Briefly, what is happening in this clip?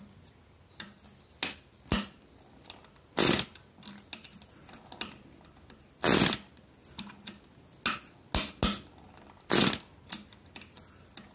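Cox .049 Sure Start two-stroke glow engine being flipped over by hand at its propeller, giving irregular sharp snaps and clicks.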